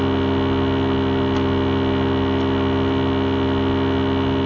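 Steady electrical mains hum, a low buzz made of many evenly spaced tones, with one faint click about a second in.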